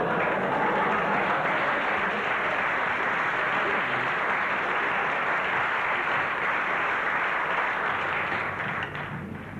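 Studio audience applauding, a dense steady clatter that dies away about nine or nine seconds in, leaving a few scattered sharp clicks near the end.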